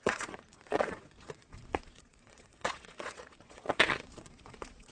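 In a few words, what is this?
card pack wrapper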